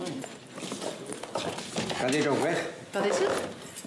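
Small hard objects clinking and rattling as they are rummaged through and sorted by hand, in a series of light clicks. A voice is heard briefly in the second half.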